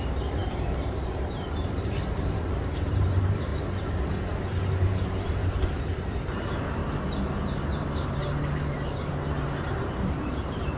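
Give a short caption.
Small birds chirping over and over, short high calls scattered throughout, over a steady low rumble.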